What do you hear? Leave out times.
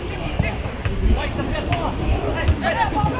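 Distant shouts and calls of football players and spectators across an open pitch, with a few dull thumps.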